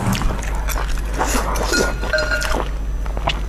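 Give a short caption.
Close-miked chewing of chewy food: dense small crackling clicks throughout, with a few longer, louder wet slurping sounds, over a steady low hum.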